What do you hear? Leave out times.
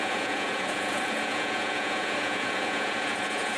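Manual lathe running with a small brass nut spinning in a miniature chuck while a tungsten carbide tool faces it off, giving a steady machine hum and whine.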